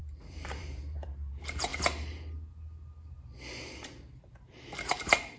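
Handheld vacuum pump being squeezed: about five strokes, each a short rush of air with sharp clicks, roughly a second and a half apart. It is drawing vacuum on an intake port of a freshly lapped cylinder head to check that the valves seal.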